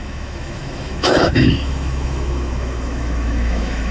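A person coughs once, a short harsh burst about a second in, over a steady low background hum.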